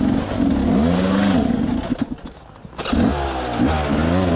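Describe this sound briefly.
Off-road dirt bike engine being ridden on a trail, its pitch rising and falling as the throttle is worked.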